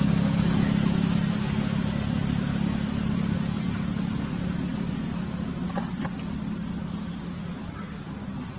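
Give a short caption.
Insects droning with a steady high-pitched tone.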